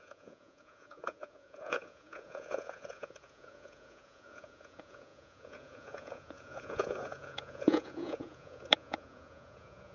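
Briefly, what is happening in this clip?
Rustling and scraping of movement with scattered sharp clicks and taps.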